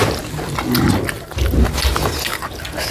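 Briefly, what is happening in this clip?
Close-up eating sounds of two people chewing rice and egg curry eaten by hand, with irregular wet mouth clicks and smacks.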